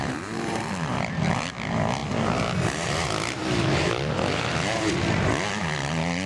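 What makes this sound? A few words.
motorcycle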